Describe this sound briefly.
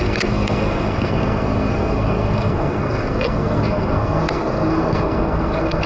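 A motor vehicle engine running steadily close by.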